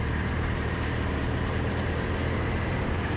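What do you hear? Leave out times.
Go-kart engine running loud and steady under way, heard from a helmet camera.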